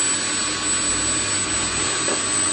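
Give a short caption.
An electric motor runs steadily with a rush of air and a high whine.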